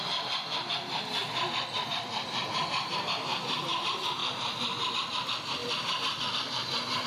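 00 gauge model steam train running along the layout, giving a fast, even beat of about five a second over a steady hiss.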